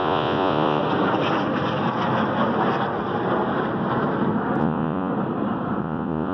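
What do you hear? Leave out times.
Jet engine noise from six Blue Angels F/A-18 Hornets passing over in formation.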